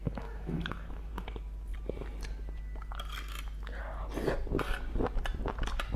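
Close-miked eating sounds: chewing and biting with quick wet clicks and smacks, busier in the second half, over a steady low hum.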